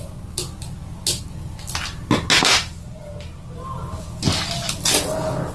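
Small sharp clicks of scissors snipping off excess chain trim, then a louder clatter about two and a half seconds in as the scissors are set down on a wooden tabletop, followed by soft scuffling of handling.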